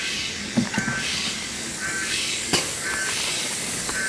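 An animal call repeating about once a second, each a short buzzy note, with a few sharp knocks about a second in and again just past halfway.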